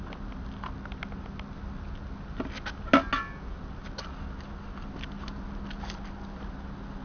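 Metal scoop clinking and scraping in a plastic drum of dry chicken manure, with scattered light clicks and one sharp, briefly ringing clank about three seconds in. A steady low hum runs underneath.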